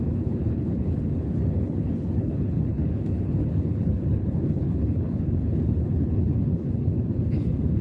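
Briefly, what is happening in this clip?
Steady low rumble of jet engines and rushing air inside the passenger cabin of an Airbus A320 airliner in flight, heard from a window seat over the wing.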